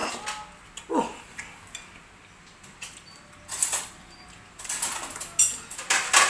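Close-up eating sounds: a man biting, sucking and smacking at saucy duck adobo eaten by hand, in short wet bursts, a couple early on the second, then a denser run in the last two seconds.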